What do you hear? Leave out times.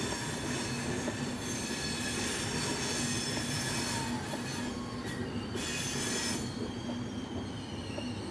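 SBB Re 460 electric locomotive and its passenger coaches rolling slowly through the station with a steady rumble of wheels on rail.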